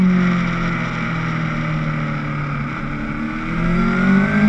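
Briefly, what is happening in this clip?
Honda sport bike engine heard from on board at speed, rising in pitch as it pulls hard with a brief break at a gear change, holding high revs.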